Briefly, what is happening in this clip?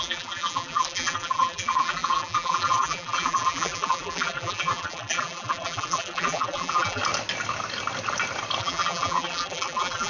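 Espresso running from the portafilter of a 1970 Magefesa Electro Cafetera Express into a glass cup.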